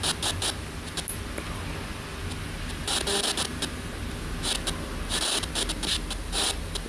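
Irregular short bursts of crackling radio static from an ANC-Mini sweeping spirit-box radio, coming in scattered spurts. The loudest come about three and five seconds in.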